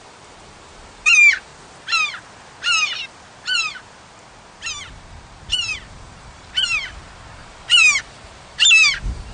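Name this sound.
bird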